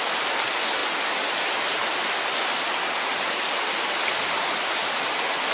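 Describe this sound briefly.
Steady rain falling, a dense even hiss with no thunder.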